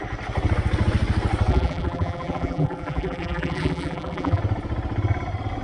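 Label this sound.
motorcycle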